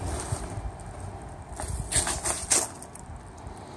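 Bubble wrap and cardboard packaging rustling and crinkling as they are handled and pulled back from a plastic sheet, with a few sharper crinkles about two seconds in.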